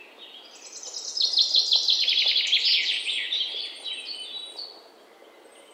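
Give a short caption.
A small songbird singing faintly.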